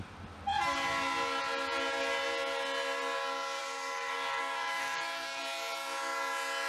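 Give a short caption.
Diesel locomotive air horn sounding two long blasts and a shorter third, the opening of a grade-crossing signal, as the locomotive approaches. After the horn stops, the locomotive's diesel engine and wheels are heard running as it draws near.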